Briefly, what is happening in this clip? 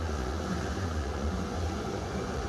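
Motorcycle engines running at speed inside a steel-mesh globe of death: a loud, continuous engine drone.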